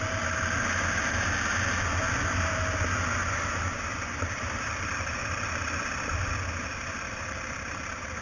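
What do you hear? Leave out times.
Motorcycle ridden along a gravel road, its engine running steadily with road and wind noise.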